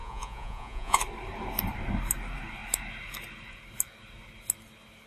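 Computer mouse clicking: about eight sharp, separate clicks at uneven intervals, with a faint low rumble of hand movement between about one and three seconds in.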